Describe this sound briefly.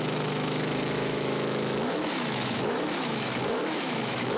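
572 cubic-inch Hemi V8 crate engine with two four-barrel carburetors, running on an engine stand through short headers and small mufflers.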